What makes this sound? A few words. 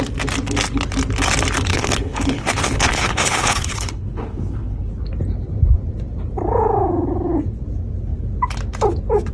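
toy rustling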